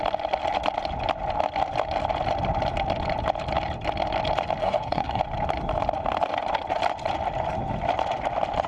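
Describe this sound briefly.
Off-road motorcycle engine running steadily while riding a rocky dirt trail, with rumble and knocks from the tyres and suspension over stones.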